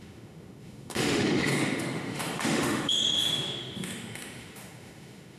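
Table tennis point in a hall: sharp knocks of the ball on bat and table, then a loud burst of noise lasting about three seconds with a short high squeak in the middle, ringing in the hall.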